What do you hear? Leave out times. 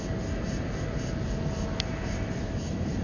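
Distant jet engine rumble of a twin-engine airliner climbing away after takeoff, steady with a faint hum.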